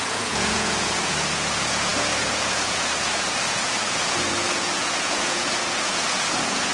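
Fountain water splashing steadily onto brick paving, an even rushing hiss.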